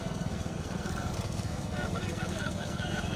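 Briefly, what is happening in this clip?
A pack of motorcycles running close together, their engines a steady hum under a crowd of men shouting.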